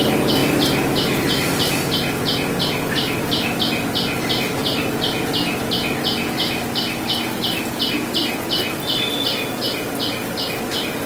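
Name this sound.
bird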